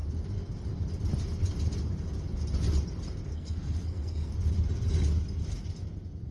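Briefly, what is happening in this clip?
Steady low rumble of an airport shuttle bus driving, heard from inside the cabin.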